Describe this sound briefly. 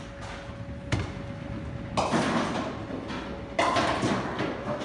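Bowling ball thrown and rolling down the lane, with two sharp knocks early on.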